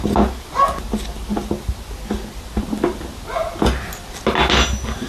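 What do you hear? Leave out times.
Metal hand tools and small screws and washers clicking and knocking on a wooden workbench as a camera bracket is screwed together with a screwdriver.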